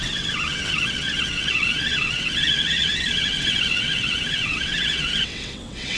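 Spinning reel on a feeder rod being cranked to wind in a fish, its gears giving a wavering high whine that stops sharply about five seconds in.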